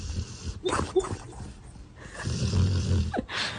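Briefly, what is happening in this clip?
A large dog snoring in its sleep.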